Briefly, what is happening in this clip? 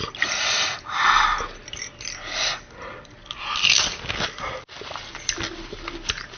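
Close-up eating of pani puri: crisp, hollow fried puri shells crunching and being chewed, in irregular bursts with short pauses between mouthfuls.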